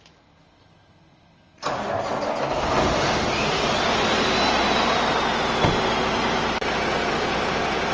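Cummins X15 diesel semi-truck engine starting about two seconds in and settling into a loud idle, its exhaust blowing straight out of the turbo downpipe with no DOC, DPF or SCR attached. A thin high whine rises and then fades over the next few seconds.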